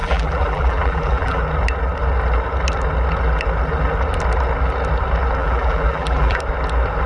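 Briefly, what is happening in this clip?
Steady wind buffeting and tyre rumble picked up by a handlebar-mounted camera on a bicycle rolling along an asphalt path, with scattered small clicks and rattles.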